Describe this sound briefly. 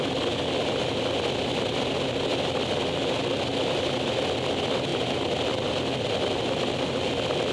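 Air Tractor 402B's turboprop engine and propeller droning steadily in flight on approach to land, an even engine tone over a constant rush of air.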